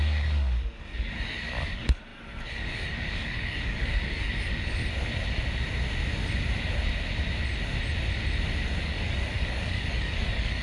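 Jet ski engine running steadily, with wind and water noise and a constant high whine; the sound dips briefly twice, with a sharp click about two seconds in.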